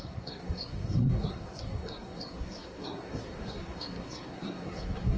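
A small songbird singing a long, steady run of short high notes, about three or four a second, that stops just before the end. A few low buffets of wind on the microphone are the loudest sounds, the strongest about one and a half seconds in.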